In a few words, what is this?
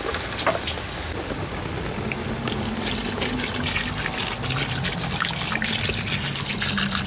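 wok spatula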